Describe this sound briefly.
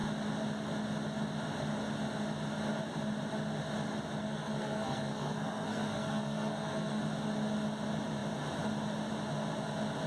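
EuroCity passenger train running at speed on the line: a steady rolling noise with a constant low hum.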